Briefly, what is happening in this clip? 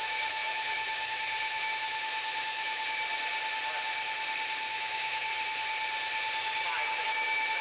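Steady high whine of the hydraulic power driving a Boeing 737's bucket-type thrust reverser.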